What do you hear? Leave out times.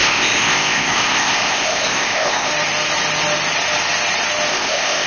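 Handheld electric angle grinder running steadily with a high whine as its disc grinds and finishes the edge of a granite strip.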